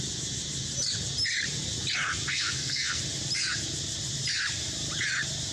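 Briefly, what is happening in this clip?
Short, high-pitched macaque squeals from a monkey pinned and mounted by a larger male. A few single squeals come early.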